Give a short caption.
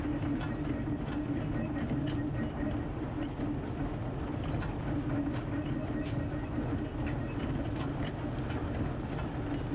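Farmall tractor engine running steadily while it pulls a rear-unloading manure wagon. Over the engine comes a constant fast clatter of clicks and clanks from the wagon's PTO-driven apron chain and running gear as the load is unloaded off the back.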